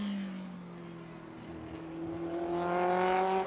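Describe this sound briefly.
Sports-prototype race car engine at full throttle, pulling up through the gears with the pitch climbing and dropping back at each shift.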